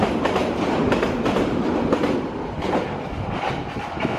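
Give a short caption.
A diesel-hauled express passenger train passes close at speed.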